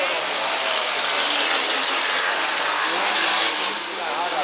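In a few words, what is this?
race car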